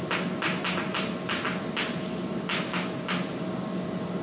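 Chalk tapping and scraping on a chalkboard as a diagram is drawn: a string of short, irregular clicks, a few a second, over a faint steady hum.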